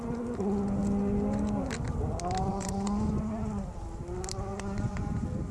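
Rally car engine at full effort, drawing nearer, its note stepping down and climbing again several times as it shifts through the gears, with a few sharp pops.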